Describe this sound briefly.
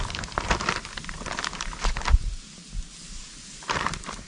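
Plastic meat packaging crinkling in short bursts as raw pork chops are pulled from it and laid on a wire campfire grill, with scattered small clicks and crackles.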